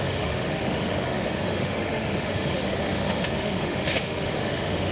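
Steady engine and rolling noise inside the cabin of a Boeing 747-400 taxiing, with a faint steady hum. Two brief clicks about three and four seconds in.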